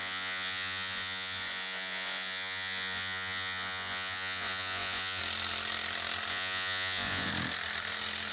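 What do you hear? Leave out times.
Enjomor gas-fired Ross-yoke Stirling engine model with its lighter-gas burner hissing steadily under the hot cylinder.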